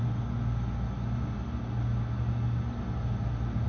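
A steady low hum, with no other sound standing out.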